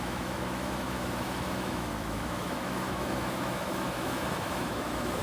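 JCB backhoe loader's diesel engine running steadily while the front loader bucket pushes into a pile of soil.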